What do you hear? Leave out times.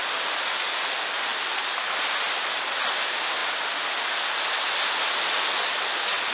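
Steady rush of churning whitewater from a river rapid's standing wave, heard up close from a kayak surfing on it.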